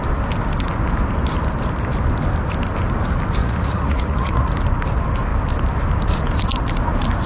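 A calico cat licking and smacking at a lickable paste treat squeezed from a tube, right at the microphone: quick, wet, irregular clicks over a steady low background noise. The sound stops abruptly near the end.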